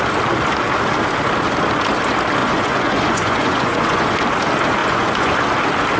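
Steady rain falling as a soft, even hiss, with a few separate drop taps standing out now and then.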